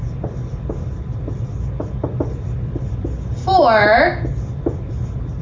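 Dry-erase marker writing on a whiteboard: a string of faint taps and short squeaks as the tip strokes out letters.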